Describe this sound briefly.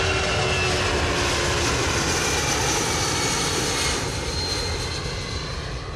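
A C-17 Globemaster III's four turbofan jet engines at climb power as the aircraft flies past: a loud steady jet rumble with whining tones that slide down in pitch as it goes by.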